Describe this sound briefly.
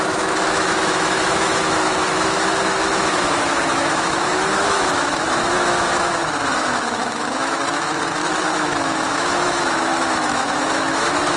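Electric motors and propellers of a small camera-carrying RC aircraft in flight, heard from its onboard camera: a steady buzzing whine whose pitch rises and falls continually with the throttle, over a rushing noise.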